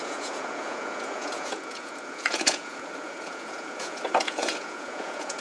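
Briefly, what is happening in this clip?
A wooden spoon scraping and knocking against a stainless steel pot of stew, and chopped vegetables tipped in from an enamel bowl, over a steady background hiss.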